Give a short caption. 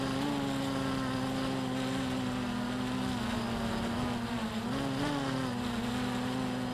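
Drone's electric motors and propellers heard from the drone's own onboard camera: a loud, steady hum whose pitch wavers briefly several times as the drone changes its flight.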